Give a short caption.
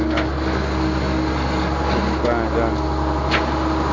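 Rollback tow truck's engine running steadily at idle, a constant low hum with voices talking over it.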